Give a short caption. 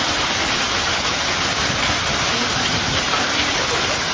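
Steady rain, an even hiss with no bird calls.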